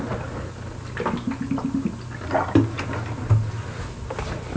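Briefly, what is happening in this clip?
A man drinking from a plastic water bottle: small handling clicks and swallowing.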